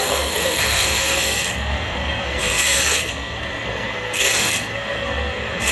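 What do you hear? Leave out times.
A few quick light hammer taps as wooden spindles are knocked into a clock rim.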